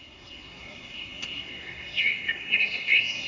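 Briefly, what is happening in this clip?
Birdsong ambience.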